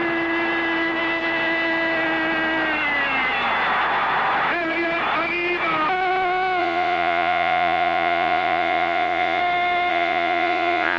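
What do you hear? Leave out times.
A Spanish-language radio football commentator's drawn-out goal cry, "gol", shouted in three long held notes.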